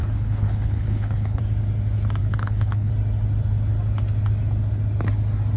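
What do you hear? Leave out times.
Steady low hum of a 2015 Mercedes-Benz S550's 4.7-litre twin-turbo V8 idling in Park, heard from inside the cabin, with scattered light clicks and knocks.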